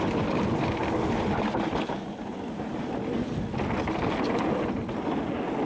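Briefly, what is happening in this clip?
Nukeproof Mega 275 mountain bike ridden fast down a dirt jump trail: a steady rush of wind and tyre noise on the helmet camera's microphone, with a few sharp knocks from the bike.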